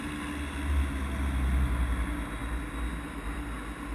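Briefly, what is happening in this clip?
Paramotor engine and propeller running in flight.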